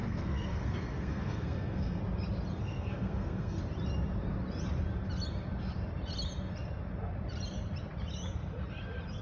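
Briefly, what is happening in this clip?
Birds chirping and calling over the low engine rumble of a garbage truck that slowly fades as the truck drives away.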